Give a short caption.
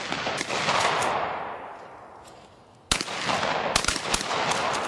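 Shotguns firing at flying clay targets.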